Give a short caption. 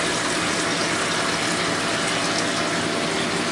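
Steady rush of circulating water from a 250-gallon reef aquarium system, with a faint steady hum.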